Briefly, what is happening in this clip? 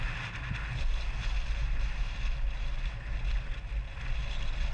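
Wind buffeting the microphone and mountain bike tyres rolling fast over a packed dirt trail, with a few sharp knocks from the bike.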